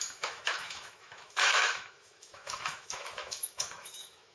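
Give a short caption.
A dog working a stacked plastic treat-puzzle toy (Nina Ottosson Dog Tornado) with its nose.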